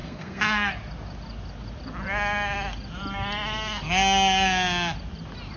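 Sheep bleating: one short bleat, then three longer bleats in quick succession, the last the loudest.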